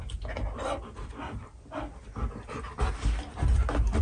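Alaskan malamute and golden retriever puppy play-fighting: panting, with irregular scuffles and thuds of paws and bodies on the floor, heavier in the second half.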